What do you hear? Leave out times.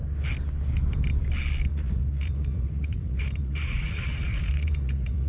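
Spinning reel being cranked to retrieve a lure, its gears whirring in uneven spells of cranking with short pauses between.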